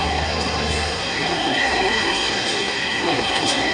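Large metal lathe running with a steady machine hiss and a high-pitched whine, and a short sharp click near the end.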